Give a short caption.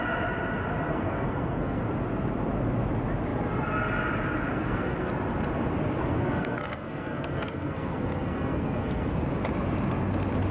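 A large hall audience murmuring and talking among themselves, a steady crowd noise with scattered voices.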